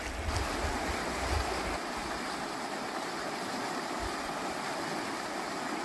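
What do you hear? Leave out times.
River water flowing in a steady rush.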